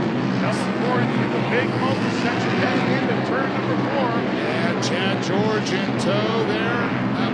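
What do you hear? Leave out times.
UTV race engines running hard on a dirt track, the revs rising and falling as the side-by-sides race by.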